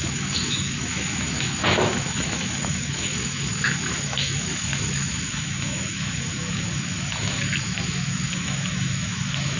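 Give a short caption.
Dusk insect chorus: a steady, high, continuous chirring, with a few sharp snaps now and then.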